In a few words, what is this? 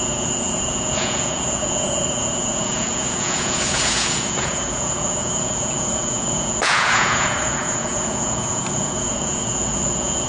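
fireworks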